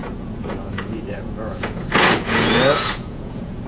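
A power tool, such as a cordless drill or electric ratchet, runs in one short burst about two seconds in. It opens with a sharp, loud rush and then its motor whine rises in pitch for under a second before stopping. Light clicks of tools being handled come before it.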